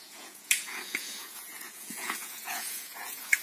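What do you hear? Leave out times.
German Shepherd playing with a plastic ball on grass: irregular knocks, thuds and scuffs as the ball is nosed and bitten.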